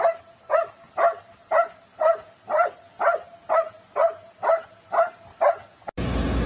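Large black dog barking over and over at a steady pace, about two barks a second, some thirteen barks in all. Near the end the barking stops and a loud, even hiss takes over.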